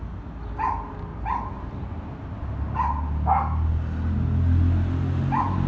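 A dog barking: five short single barks, spaced irregularly. From about two and a half seconds in, the low rumble of a vehicle engine rises underneath.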